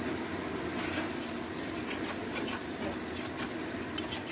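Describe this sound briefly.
Chopped onions and green capsicum sizzling steadily in oil in a steel wok, stirred with a metal spatula that scrapes and clinks against the pan now and then.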